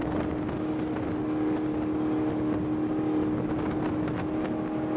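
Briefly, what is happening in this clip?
Raider 26 powerboat's 460 cubic-inch Ford big-block V8 with a Volvo Penta DPX sterndrive running flat out.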